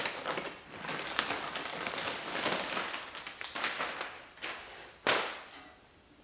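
Clear plastic bag crinkling and rustling as it is pulled off a boxed console vault, with one sharp, louder noise about five seconds in before the handling goes quiet.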